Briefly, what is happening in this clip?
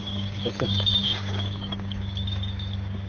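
Metal tether chain jingling and clinking as a large shepherd dog moves on it, in spells, with a steady low hum underneath.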